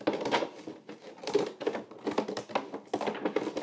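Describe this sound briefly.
Cardboard toy box being handled and cut open with scissors: irregular scraping, rustling and sharp clicks.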